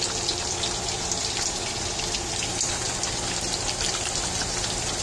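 Chicken frying in hot oil in a pan: a steady sizzle with scattered crackles and one sharp pop about three seconds in.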